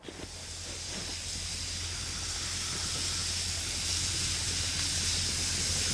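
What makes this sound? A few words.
pressure cooker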